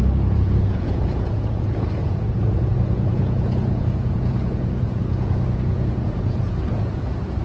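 Motor yacht engines running at low speed, a steady low rumble, with wind noise on the microphone.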